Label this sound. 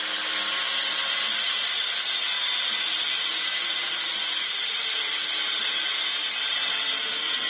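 angle grinder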